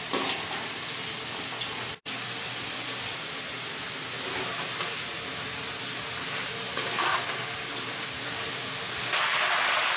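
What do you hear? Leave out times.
Raw jackfruit strips deep-frying in hot oil in a metal kadai, a steady sizzle, stirred now and then with a metal slotted spatula.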